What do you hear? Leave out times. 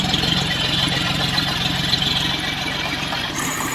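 John Deere 5105 tractor's three-cylinder diesel engine running steadily at low speed, with an even engine beat.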